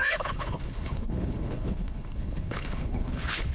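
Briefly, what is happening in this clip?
Strong wind buffeting the microphone with a dense low rumble throughout.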